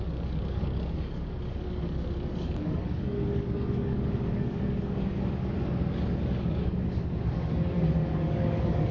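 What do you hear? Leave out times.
Interior running noise of a Class 172 diesel multiple unit under way: a steady low rumble of wheels on rail and the underfloor diesel engine.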